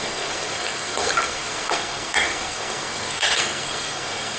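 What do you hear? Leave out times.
Steel spoon scraping and clinking against a kadai while spiced masala fries in oil, about five sharp clicks over a steady sizzle.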